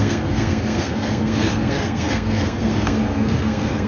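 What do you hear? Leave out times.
Paintbrush strokes rubbing paint onto wood panelling, a quick run of repeated brushing scrapes, over the steady hum of an electric fan heater.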